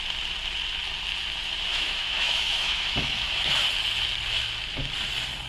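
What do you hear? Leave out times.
Shredded chicken filling with tomato paste sizzling steadily in an aluminium pot on the hob while it is stirred, with scattered short scrapes and taps of the spoon against the pot.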